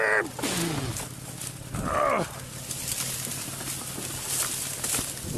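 A man grunting with effort, two strained groans, one at the start and one about one and a half seconds in, as he hauls a small motor scooter out of a ford through dry grass. Grass rustles, and a low steady hum runs underneath.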